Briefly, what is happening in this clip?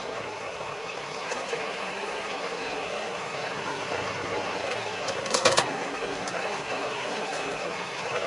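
Kubota MZ755 tractor's diesel engine running as the tractor drives off, heard from inside its closed cab.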